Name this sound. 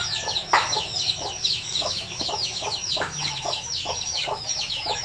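rooster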